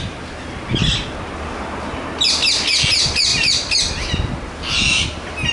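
Rose-ringed parakeets calling: single short calls at the start, a quick run of about eight calls midway, and two more near the end.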